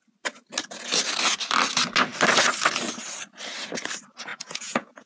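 Paper pages of a hardcover picture book being turned by hand: rustling and scraping of the paper, loudest about two seconds in with a sharp snap, then lighter rubbing as the page is smoothed down.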